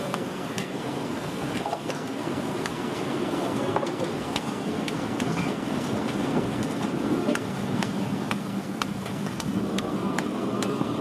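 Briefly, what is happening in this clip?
Metal meat-tenderizer mallet repeatedly striking and cracking conch shells on a plastic-covered wooden chopping block: many sharp, irregular knocks and cracks of breaking shell, over a steady background hum.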